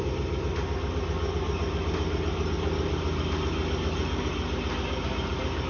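Ram 1500 pickup truck's engine running at low speed as the truck backs out of a garage: a steady low rumble.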